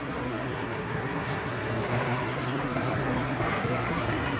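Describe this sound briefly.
Steady background noise of an indoor sports hall with a low constant hum, slowly getting louder, and a few faint taps from the players' feet.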